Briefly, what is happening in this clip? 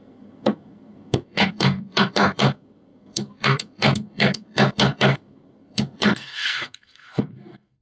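Small magnetic balls clicking sharply as they snap onto one another and onto a built-up block of balls. The clicks come in quick runs with short pauses between them.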